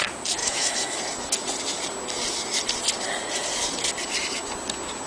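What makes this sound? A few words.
sewing machine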